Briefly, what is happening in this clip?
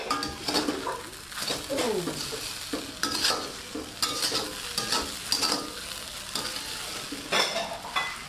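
Food stir-frying in a pan over a steady sizzle, a metal spatula repeatedly scraping and knocking against the pan.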